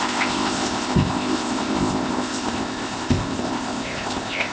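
Batter-coated naan pieces deep-frying in a pan of hot oil: a steady sizzle.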